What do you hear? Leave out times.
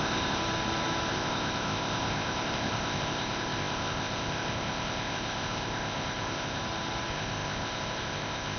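Vacuum cleaner motor running continuously at one speed: a steady whine over a rush of air, with no change in pitch or loudness.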